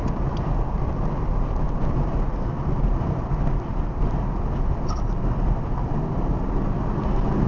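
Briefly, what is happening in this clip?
Steady, loud rumble of a car's engine and tyre and wind noise heard from inside the cabin while driving on an open road.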